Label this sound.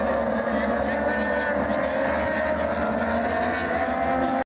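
motorcycle engines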